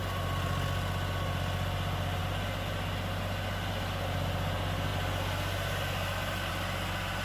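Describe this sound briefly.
Engine of a three-wheel sugarcane grapple loader running steadily with a low hum.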